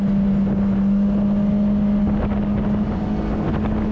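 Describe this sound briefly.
A 2005 Lotus Elise's engine heard from inside the cabin while it is driven hard on an autocross course. The engine holds a steady high pitch for over half the run.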